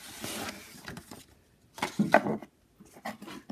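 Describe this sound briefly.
Corrugated cardboard shipping box being handled by hand: flaps rubbing and folding back, paper inside rustling, with scattered taps and scuffs.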